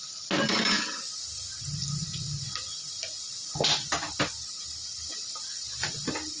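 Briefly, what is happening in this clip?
Sliced onions sizzling in hot oil in an aluminium pressure cooker, nearly done frying: a steady hiss. A few sharp clinks and knocks of utensils on metal break in.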